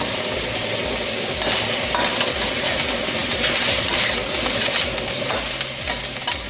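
Stir-fry sizzling in a hand-hammered carbon steel wok, with a metal wok spatula scraping and clattering against the pan as the food is tossed. The sizzle is steady, with the spatula's scraping strokes coming thick and fast from about a second in.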